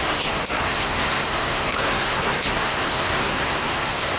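A handful of faint, sharp metallic ticks at irregular intervals: a screwdriver tip and loose steel needle rollers clicking against the race as the needles are set back into the Polaris Outlaw's rear A-arm needle bearing.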